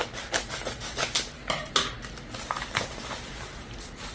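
Scissors snipping across the top of a padded kraft-paper mailer, then the paper crinkling and rustling as the envelope is pulled open by hand; a quick series of sharp snips and crackles.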